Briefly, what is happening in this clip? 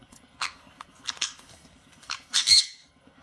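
Two sun conures squawking in shrill, harsh calls while they scuffle.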